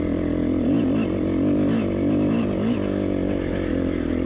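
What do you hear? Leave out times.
KTM 350 EXC-F's single-cylinder four-stroke engine revving up and down as the enduro bike is ridden, the pitch rising and falling with the throttle.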